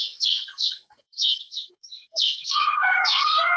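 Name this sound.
bird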